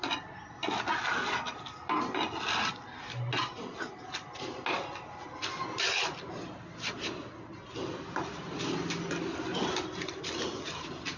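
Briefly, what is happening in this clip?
Steel trowel scraping and spreading a sand-cement mortar bed, with irregular scrapes and light knocks.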